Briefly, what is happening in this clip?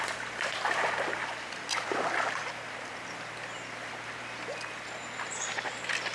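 Hooked trout splashing at the water's surface in short, irregular bursts.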